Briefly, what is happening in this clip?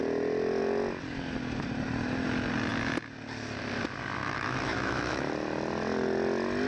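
Onboard sound of a supermoto motorcycle engine under hard acceleration. Its pitch climbs again and again and drops sharply at each gear change or throttle lift, over steady wind rush.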